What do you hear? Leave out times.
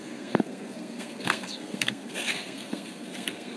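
Eurasian red squirrel gnawing a nut held in its paws: faint, irregular small crunches and clicks.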